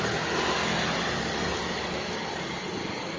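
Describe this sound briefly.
A thin stream of red liquid poured from a metal pot into a large steamer of thick rice-cake batter.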